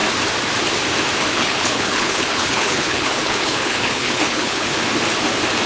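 Steady rain falling on a garden, an even hiss with a few faint drops ticking now and then.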